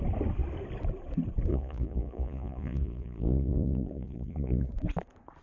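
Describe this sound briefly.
Muffled underwater water noise in a swimming pool: churning and bubbling from swimmers moving, with dull knocks against the camera, heard from a camera held below the surface.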